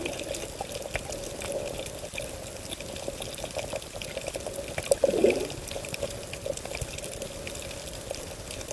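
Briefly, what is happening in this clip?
Muffled water noise picked up through an underwater camera.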